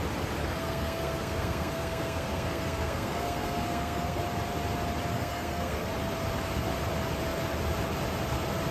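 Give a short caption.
Steady rushing of stream water, an even noise with no break.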